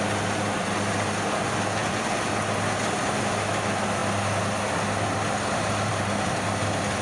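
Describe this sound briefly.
Kubota DC60 and DC1115 rice combine harvesters working through standing rice: a steady diesel engine drone with the hum of the cutting and threshing machinery.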